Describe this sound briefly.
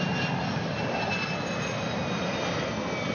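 U.S. Air Force Thunderbirds F-16 fighter jets passing overhead.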